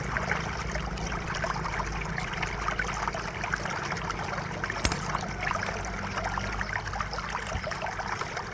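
Plastic pry tool working around the plastic bottom case of a Lenovo IdeaPad E10-30 netbook: faint scraping and crackling of plastic with small ticks, and one sharp snap about five seconds in as a case clip pops loose.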